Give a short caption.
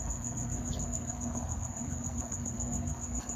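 Crickets trilling, a continuous high-pitched pulsing chirp, over a faint steady low hum.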